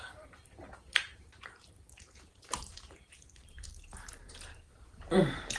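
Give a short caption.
Close-up mouth sounds of a person chewing and eating, with scattered small wet clicks.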